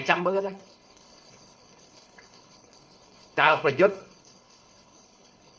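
A man talking in two short bursts, one at the start and one about three and a half seconds in, with long pauses between. A faint, steady high-pitched whine runs underneath throughout and is heard plainly in the pauses.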